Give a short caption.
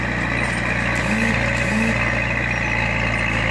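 Heavy diesel earthmoving machinery running steadily, with a constant low engine hum and a steady higher whine.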